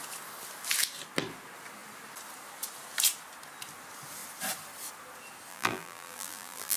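Knocks and clicks of a folding wooden box-table being opened out and braced: plywood and pine panels on metal hinges and a metal brace rod knocking into place, about eight irregular sharp knocks with two duller thumps, one a little under one and a half seconds in and one about five and a half seconds in.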